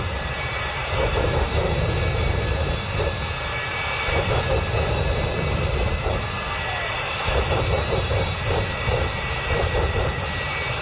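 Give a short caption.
Jet engine of a jet-powered dragster truck running hard.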